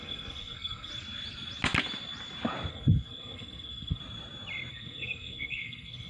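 Pump-action air rifle (Sharp Goppul Night Fury) firing a single shot with a sharp crack about one and a half seconds in, followed about a second later by a dull thump. Birds chirp intermittently around it.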